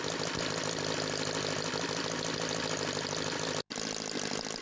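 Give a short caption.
L C Mason Mastiff 25cc horizontally opposed four-stroke model engine running steadily with a rapid, even firing beat.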